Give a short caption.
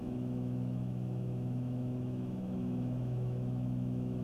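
Cessna 310Q's two piston engines and propellers running steadily at climb power, heard inside the cockpit. Their drone swells and fades in a slow, regular throb, the beat of two propellers turning at slightly different speeds.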